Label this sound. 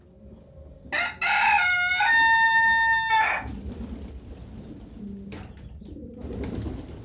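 rooster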